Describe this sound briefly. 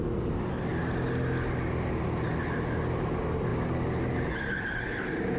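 Go-kart engine running at racing speed, its pitch rising and falling as it brakes and accelerates. Short tyre squeals come through corners several times.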